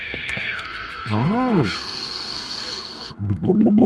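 Electric kettle coming to the boil, a steady high steam hiss that drops in pitch about a second in, rises higher at two seconds and stops a little after three seconds. A short rising-and-falling hummed 'hm?' comes in the middle.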